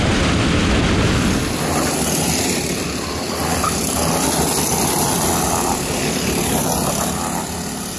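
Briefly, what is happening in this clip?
Racing kart's Briggs & Stratton LO206 single-cylinder four-stroke engine running at speed, heard onboard.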